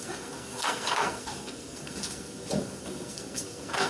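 A few short, sharp clicks and knocks, about four in four seconds, the loudest a little over a second in, over a steady room hum.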